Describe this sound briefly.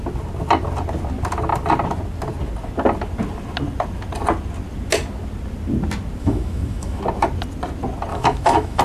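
Small irregular metal clicks and taps as the screws and needle plate of a Jaguar 592 portable sewing machine are undone and lifted off by hand.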